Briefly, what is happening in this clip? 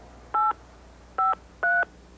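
Touch-tone payphone being dialled.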